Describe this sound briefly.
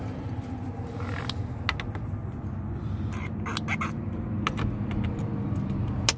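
Scattered sharp metallic clicks and clinks of hand work on a truck's steering column, as the quick-release hub and its retaining nut are fitted, over a steady low hum.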